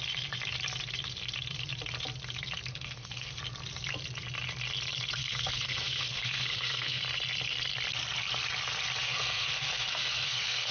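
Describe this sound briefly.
Chicken drumsticks frying in hot fat in a stainless-steel pan.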